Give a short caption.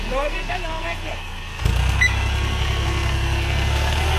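HMT 3522 tractor's diesel engine working under load as it pulls a fully loaded trolley through soft ploughed soil. The engine sound sags a little.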